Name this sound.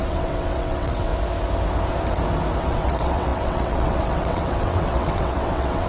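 computer mouse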